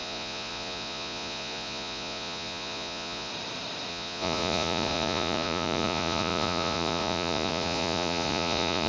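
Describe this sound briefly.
F-35A jet engine idling.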